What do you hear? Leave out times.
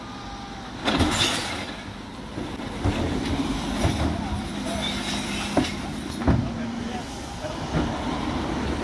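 Refuse truck running steadily while its Terberg OmniDEKA electric bin lift raises and tips a black plastic wheelie bin into the rear hopper, with several sharp clunks from the bin and lift mechanism.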